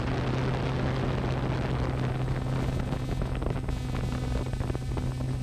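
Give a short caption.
DJI F550 hexacopter's motors and propellers running with a steady hum, with wind noise on the onboard camera's microphone.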